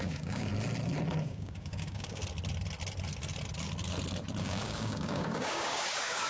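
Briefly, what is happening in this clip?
The LS3 V8 of a carbon-bodied Nissan Silvia running and accelerating, heard from a car following it. The sound changes abruptly several times.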